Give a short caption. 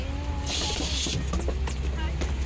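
A passenger van's engine idling with a low, steady rumble while people climb out and chat.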